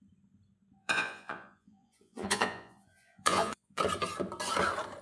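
A metal skimmer spoon clanking and scraping against the side of an aluminium cooking pot as chunks of beef, tomatoes and chillies are stirred. There are a few separate knocks, then a longer run of scraping and rattling near the end.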